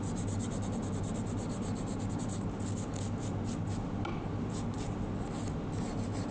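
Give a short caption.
A nail buffing block rubbing quickly back and forth across fingernails, a dry scratchy sound in runs of rapid strokes with short pauses.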